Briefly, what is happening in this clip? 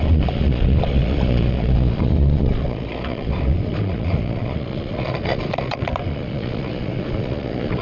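Steady outdoor rush of wind and breaking surf.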